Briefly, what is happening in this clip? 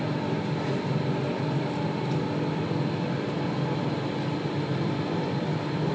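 Steady room hum: an even rush of machine noise with a few faint steady tones running through it.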